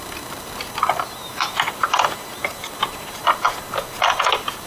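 Clicks and taps of a Thule UpRide bike carrier's plastic clamp and its hardware being handled and fitted onto the aluminium rail: irregular, with a quick cluster of clicks about four seconds in.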